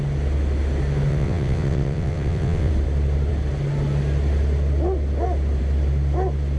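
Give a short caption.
Sportfishing charter boat's engine droning steadily under way at speed.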